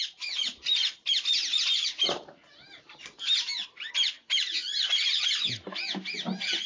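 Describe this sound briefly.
A flock of Indian ringneck parakeets squawking and chattering, shrill calls coming in long runs broken by a few short pauses.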